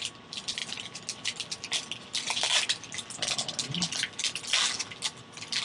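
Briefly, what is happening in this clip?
Foil wrapper of a sealed trading-card pack crinkling and tearing open in the hands: a dense run of sharp crackles with a few louder snaps.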